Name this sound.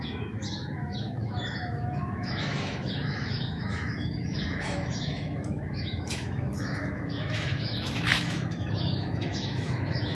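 bird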